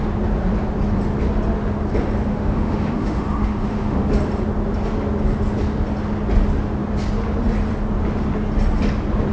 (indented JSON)
{
  "title": "Limburg Süd, ICE Bahnhof / station - Fußgängerüberführung / pedestrian bridge",
  "date": "2009-08-03 12:35:00",
  "description": "Fußgängerbrücke über den Gleisen, Aufzug\nDer Bahnhof Limburg Süd liegt in der Nähe der mittelhessischen 36.000-Einwohner-Kreisstadt Limburg auf dem Eschhöfer Feld-Gebiet des Limburger Stadtteils Eschhofen beim Streckenkilometer 110,5 der Schnellfahrstrecke Köln–Rhein/Main [...]Durchfahrende ICE können den Bahnhof darauf ohne Geschwindigkeitsverminderung mit bis zu 300 km/h passieren.\nPedestrian bridge over tracks, elevator\nThe station is served by regular InterCityExpress services. Due to Limburg's relatively small size, passenger traffic is rather low, although commuters to Frankfurt am Main value the fast connections. Some 2,500 people use the station daily. The station has four tracks in total, of which two are equipped with a platform and two allow through trains to pass the station unobstructed at speeds of up to 300 km/h. Track one's platform, used by trains to Frankfurt, Mainz and Wiesbaden, also houses the ticket office.",
  "latitude": "50.38",
  "longitude": "8.10",
  "altitude": "180",
  "timezone": "Europe/Berlin"
}